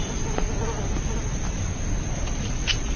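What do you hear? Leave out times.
Steady high-pitched chirring of forest insects.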